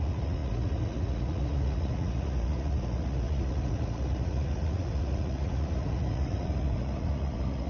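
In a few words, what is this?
car engine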